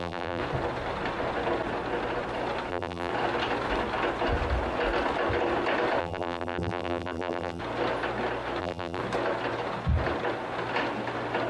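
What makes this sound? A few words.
rain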